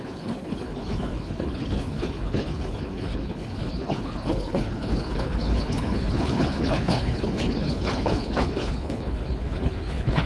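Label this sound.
tram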